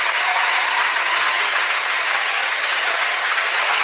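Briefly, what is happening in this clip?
A crowd applauding steadily.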